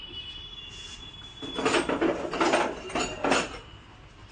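Metal tools and scooter parts clattering as they are handled, a busy run of clinks and knocks starting about two seconds in and lasting about two seconds.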